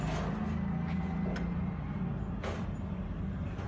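A few sharp clicks of keys being pressed on a computer keyboard, over a steady low background hum.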